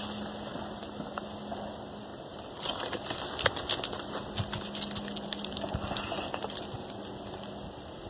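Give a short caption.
Cat's claws scratching and gripping pine bark as it climbs the trunk.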